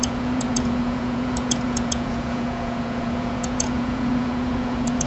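Computer mouse left-button clicks, a dozen or so sharp clicks, many in quick pairs, over a steady low hum.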